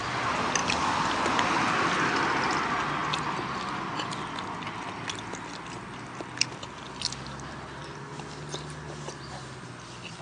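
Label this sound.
eating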